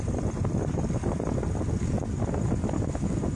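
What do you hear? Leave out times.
Steady low rumble of wind rushing over the microphone and tyre noise from a bicycle rolling along a paved tunnel path.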